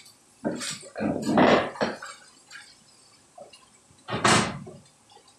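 Frying pans knocking and scraping against the grate of a gas stove as they are lifted and set back down, with one loudest sharp clank about four and a half seconds in.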